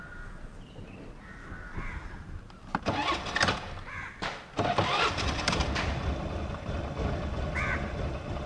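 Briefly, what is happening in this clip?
A Honda scooter's small single-cylinder engine is started with its electric starter after a few clicks and knocks.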